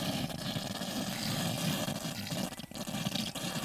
water noises, gutter, may 31, 2008 - Project: "hasenbrot - a private sound diary"